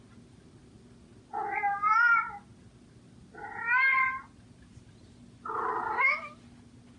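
Three cat meows about two seconds apart, each lasting under a second; the third is rougher than the first two.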